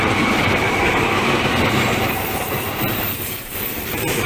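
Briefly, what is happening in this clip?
Seibu 2000 series electric commuter train, two sets coupled, passing close on a curve: steady wheel-and-rail running noise with a clatter.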